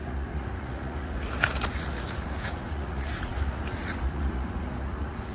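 A few soft footsteps and rustles on grass over a low, steady rumble and a faint steady hum.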